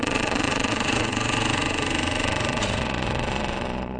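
A loud, rapid mechanical rattling buzz over a steady hum. It starts abruptly and eases off slightly near the end.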